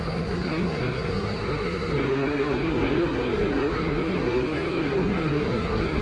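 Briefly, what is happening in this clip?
Syma X5C-1 quadcopter's four small electric motors and propellers whining steadily, heard very loud from the drone's own onboard camera.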